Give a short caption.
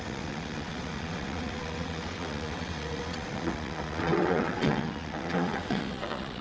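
Heavy diesel construction machinery running steadily.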